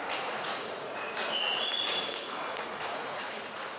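Table tennis ball ticking off bats and the table during a serve and rally, a few sharp clicks with a ring in the hall.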